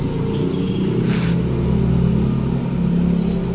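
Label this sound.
vehicle engine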